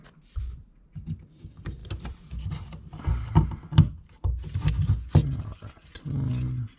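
Laser-cut plywood kit parts being handled and pressed together, a run of small sharp wooden clicks and knocks with rubbing and scraping between them.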